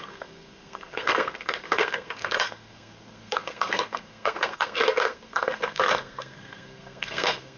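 Small plastic makeup containers clicking and clattering as they are handled and rummaged through: irregular clusters of sharp knocks with short pauses between.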